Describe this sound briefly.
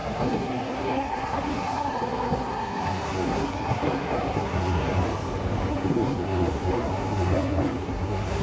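Nankai 8300-series electric train pulling out.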